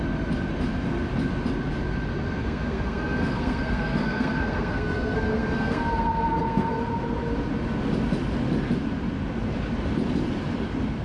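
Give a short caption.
Train running along the track, its wheels clattering over rail joints under a steady high whine.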